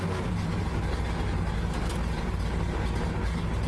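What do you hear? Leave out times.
Car engine heard from inside the cabin, pulling away at low speed; the engine note steps up and down a few times.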